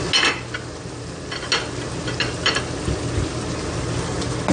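Chicken, onion, garlic and ginger sizzling in hot oil in a wok, with a wooden spatula scraping and knocking against the pan a handful of times as it stirs.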